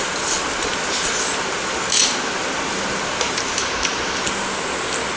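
Eating by hand from a steel plate: quiet sounds of fingers working rice and chewing, with one brief sharp crackle about two seconds in, over a steady hiss.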